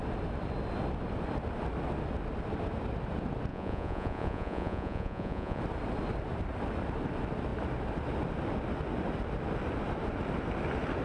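Steady wind rush on a helmet-mounted microphone from a Honda ST1300 motorcycle riding at road speed, with engine and road noise underneath. The microphone has lost its foam windsock and wears an improvised cover, so the wind is loud and heaviest at the low end.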